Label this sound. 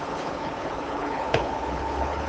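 machinery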